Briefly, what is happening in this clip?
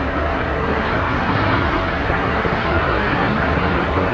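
Steady outdoor ambience by the water.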